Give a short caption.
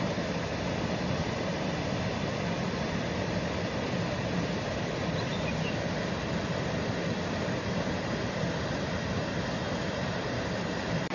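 Water rushing steadily over rocks: first a small waterfall pouring into a pool.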